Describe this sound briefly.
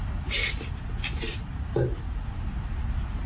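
Close-miked eating of rice and greens by hand: wet chewing and mouth clicks in short separate bursts.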